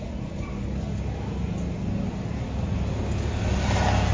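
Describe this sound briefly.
A motor vehicle's engine running on the street.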